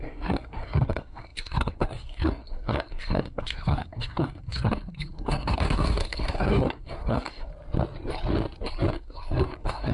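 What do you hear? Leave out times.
Close-miked crunching of freezer frost.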